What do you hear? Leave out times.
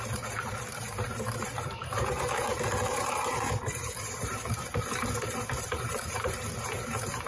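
Hand-cranked food mill turning, its blade scraping and squishing cooked apples through the perforated pan as they are milled into applesauce.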